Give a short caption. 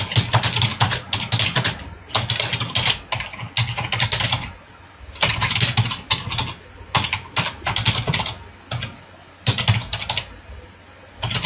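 Typing on a computer keyboard: runs of quick keystrokes broken by short pauses.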